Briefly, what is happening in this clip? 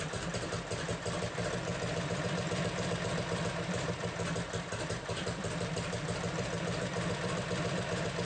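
1965 Harley-Davidson Panhead 74 ci V-twin idling steadily, its firing pulses even and unbroken.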